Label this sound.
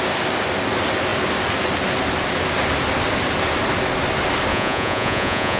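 heavy rain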